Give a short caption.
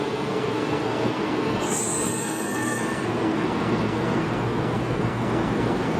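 Santiago Metro Line 1 rubber-tyred metro train running through the station: a steady rumble with the whine of its electric traction equipment gliding down and up in pitch as the train moves.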